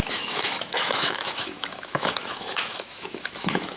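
Plastic bag of Klene licorice being handled, giving irregular crinkles and sharp clicks, with some chewing in between.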